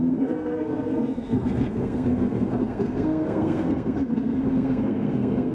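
Class 73 electro-diesel locomotive passing slowly at close range under its own diesel engine, a steady droning hum over the rumble of wheels on track.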